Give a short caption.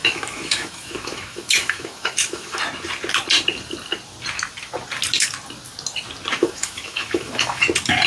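Mukbang eating sounds: chewing and biting into chewy rice cakes, noodles and gimbap, with chopsticks clicking against the plates and the pan at irregular intervals.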